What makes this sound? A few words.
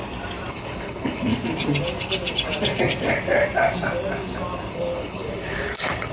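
kitchenware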